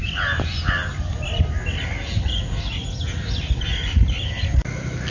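Birds chirping in short, repeated calls, several overlapping, over a low irregular rumble.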